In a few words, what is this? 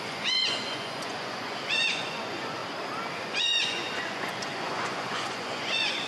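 animal call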